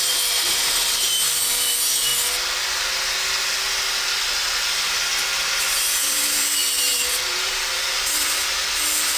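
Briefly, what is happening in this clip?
Handheld angle grinder running steadily, its disc pressed into a metal tube held in a vise in about five passes of loud, high grinding hiss, with the motor's whine running freely in between.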